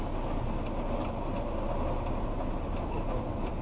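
Car engine running at low speed, heard inside the cabin, with a faint regular ticking of about two to three clicks a second, typical of the turn-signal indicator as the car turns.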